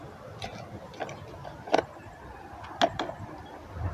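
A few sharp light clicks and taps from handling a large plastic syringe and water jug, two louder clicks about a second apart in the middle, over a quiet background.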